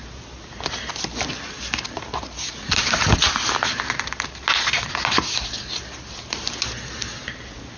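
Paper planner stickers being peeled off their backing sheet and pressed onto a planner page: scattered small clicks and crinkling, busiest around the middle.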